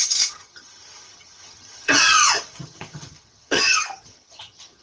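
A man coughing hard, twice, about two and three and a half seconds in.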